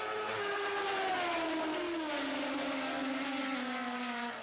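Drag racing car's engine at full throttle passing by on the strip, its note gliding steadily lower as it runs on toward the finish, easing off near the end.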